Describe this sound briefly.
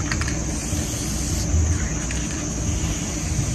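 Steady low background rumble with a faint hiss and no clear sound of the work.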